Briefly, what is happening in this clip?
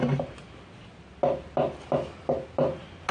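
Irregular metal clinks, knocks and scrapes as the aluminium clutch cover of a Yamaha YBR 125 engine is worked loose and lifted off by hand.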